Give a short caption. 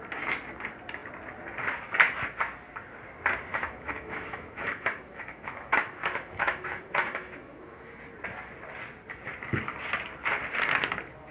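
Scissors snipping, an irregular run of small clicks and crunches from cutting out a paper craft.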